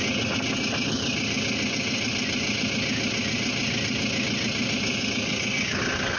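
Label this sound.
truck engine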